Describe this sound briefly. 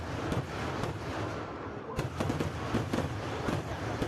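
Kerala vedikettu fireworks going off in a dense, near-continuous barrage of cracks and booms, with a few short dips where the firing slackens.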